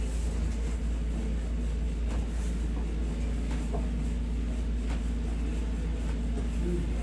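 Steady low rumble and hum of a window-type air conditioner running, with a few faint clicks.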